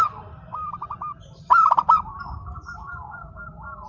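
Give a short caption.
Zebra dove (perkutut) cooing without pause.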